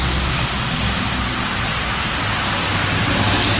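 Steady rushing background noise with a low rumble underneath, holding at an even level throughout.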